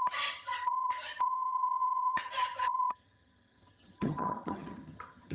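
Censor beeps, a steady single tone sounded five times, the longest about a second, bleeping out a cockatoo's squawked curses, with its harsh calls heard between the beeps. Then about a second of near silence, then knocks and rustling.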